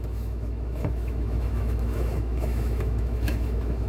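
Cardboard pistol box being handled and opened by hand: cardboard rubbing and sliding, with a few light clicks, one about a second in and another past three seconds in, over a steady low hum.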